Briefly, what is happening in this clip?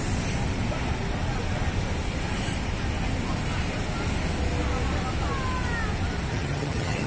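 Bus terminal ambience: a steady low rumble of idling bus engines and traffic under the chatter of people waiting nearby.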